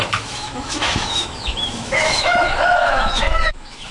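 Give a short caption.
Chickens: many short, high chick peeps and hen clucks.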